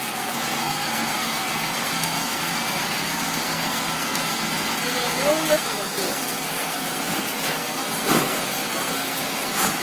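Heavy construction machinery's diesel engine running steadily, a constant even drone.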